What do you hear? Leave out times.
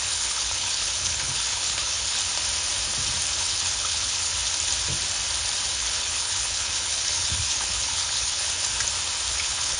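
Mixed vegetables (broccoli, cabbage, carrot, peppers) sizzling steadily as they sauté in a frying pan.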